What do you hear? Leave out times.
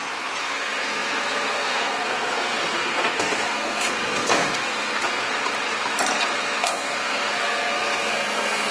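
A truck's engine running loud and steady, with a few clicks and clanks.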